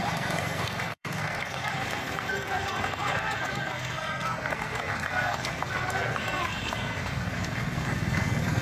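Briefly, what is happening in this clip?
Outdoor street sound: people's voices over a steady rumble of vehicle engines.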